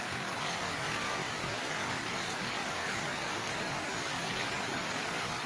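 Heavy rain falling steadily on garden plants and the ground, an even hiss.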